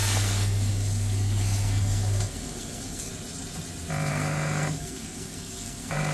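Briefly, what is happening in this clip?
Vaillant combination boiler cycling in its fault loop.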